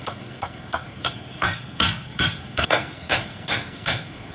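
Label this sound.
hammer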